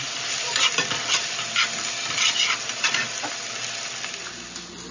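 Chopped vegetables sautéing in olive oil in a frying pan, sizzling steadily, with several short clinks and scrapes of a metal spoon against the pan.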